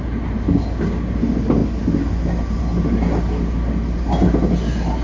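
Tobu 60000 series electric train running, heard from inside the front car as a steady low rumble. A couple of short knocks from the wheels on the track come about one and a half seconds in and again near the end.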